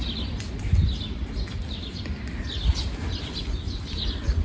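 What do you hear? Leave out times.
Small birds chirping, many short high calls scattered throughout, over a low rumble with a few soft thumps.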